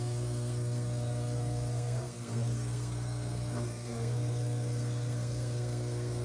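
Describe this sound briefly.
5-axis gantry machining center milling a metal block in a heavy cut.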